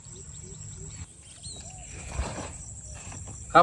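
Steady, high-pitched drone of insects over a rice field, with a low rumble of wind on the microphone. There is a brief rustle about two and a half seconds in, and a man's voice briefly near the end.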